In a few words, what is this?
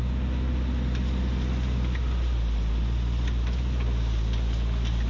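jeep engine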